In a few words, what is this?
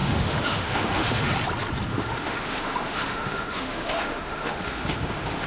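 wind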